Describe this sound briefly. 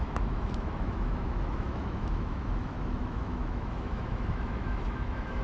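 Steady city street ambience dominated by the low rumble of passing road traffic.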